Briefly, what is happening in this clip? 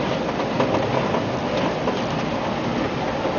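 Small car of an auto chair track ride rolling along its track.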